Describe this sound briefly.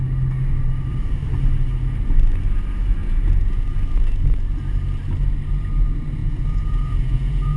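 A car engine running at a steady low hum with road and wind rumble as the car rolls slowly along the street.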